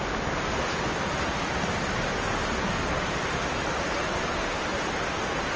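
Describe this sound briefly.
Steady hiss of background noise with no distinct event in it, only a few faint small ticks.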